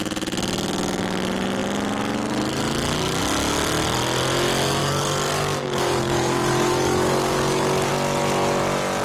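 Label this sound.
truck engine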